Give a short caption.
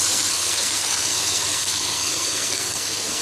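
Chicken karahi sizzling in a wok, its tomato gravy cooked down until the oil has separated: a steady hiss that slowly fades.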